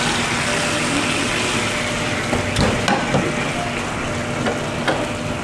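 Oil and leftover bits of chicken sizzling in a hot nonstick frying pan, the sizzle slowly dying down. A few sharp clicks about halfway through and near the end.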